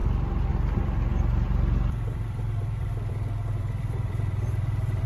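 Engine of an open side-by-side utility vehicle running steadily as it drives slowly, a low even hum that drops a little in level about two seconds in.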